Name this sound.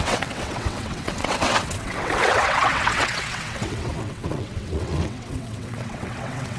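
waves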